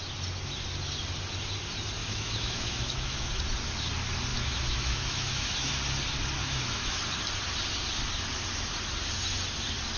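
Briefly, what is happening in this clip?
Street traffic on a wet road: cars passing with a low engine rumble that swells and fades, over a steady hiss of tyres on wet pavement.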